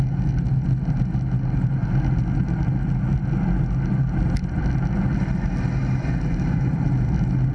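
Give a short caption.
Steady, loud wind rumble on the microphone of a bicycle-mounted action camera, from a road bike riding fast down a mountain road.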